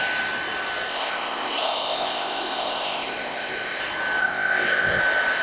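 CV1981 heat gun blowing hot air steadily, a continuous rush with a thin high whine, as it heats a heat-shrink moulded part to recover it.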